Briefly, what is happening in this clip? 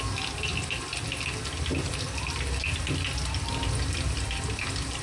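Chopped onion sizzling in hot oil in a frying pan: a steady hiss with many small crackles as the pieces go in.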